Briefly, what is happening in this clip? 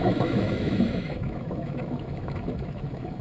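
Scuba diver breathing through a regulator underwater.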